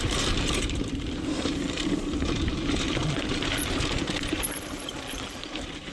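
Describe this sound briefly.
Mountain bike rolling over a dirt singletrack: tyres running over dirt and dry leaves, with the chain and bike parts rattling and clinking over rough patches.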